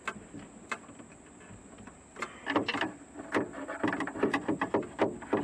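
Hand-fitting work on a truck door's power-window regulator: plastic and metal parts click, knock and scrape as a piece is worked into place. A few sharp clicks come first, then a busy run of clicks and knocks from about two seconds in.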